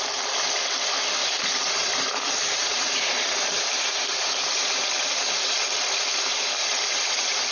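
Thick spinach curry simmering and bubbling in a clay pot, with a metal ladle stirring through it a few times. The curry has cooked down to the stage where the oil rises to the top.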